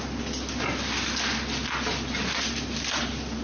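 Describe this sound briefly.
Fresh coriander and parsley being picked apart by gloved hands over a wooden chopping board.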